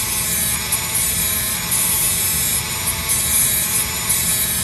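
Dremel rotary tool running at a steady speed, its small sanding bit pressed on and off against a wooden dowel plug in a guitar body's bridge-post hole to grind it down flush. The grinding hiss swells and drops about once a second over the steady motor whine.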